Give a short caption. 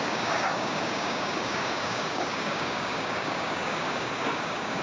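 Muddy floodwater rushing and churning in a fast torrent, a steady loud wash of water.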